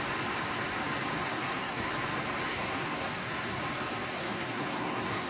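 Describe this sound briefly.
An engine running steadily, with a steady high whine over it and a couple of faint clicks.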